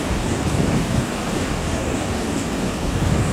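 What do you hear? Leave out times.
Steady outdoor noise with wind buffeting the microphone.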